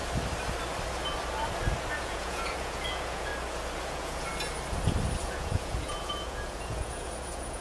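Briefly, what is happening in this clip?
Wind chimes tinkling now and then, short clear tones at scattered pitches, over a steady breeze.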